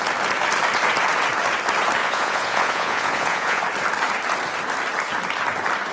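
Audience applauding: a steady round of clapping that eases slightly near the end.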